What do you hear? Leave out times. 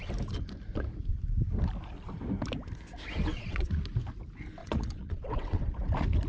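Sea and wind noise aboard a small fishing boat: a steady low rumble of wind buffeting the microphone, with water rushing and splashing against the hull in three hissy surges and scattered knocks and clicks on the boat.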